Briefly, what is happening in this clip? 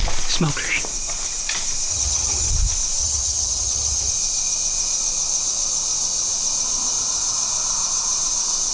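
Steady high-pitched drone of an evening insect chorus in the woods.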